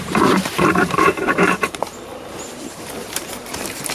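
Dry sticks and brush rustling and scraping as branches are handled and laid across a stick frame, busiest in the first two seconds, with a single click about two seconds in, then only faint rustling.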